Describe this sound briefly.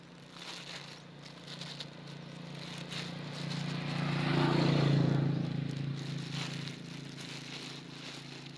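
A motor vehicle passes by.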